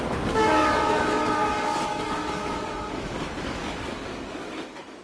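A train running with its horn sounding one long steady chord from about half a second in to about three seconds in, over the noise of the moving train, which fades out at the end.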